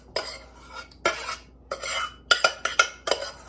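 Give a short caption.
A utensil knocking and scraping against a pan and baking dish as the kielbasa and sauce are spooned out: one clank.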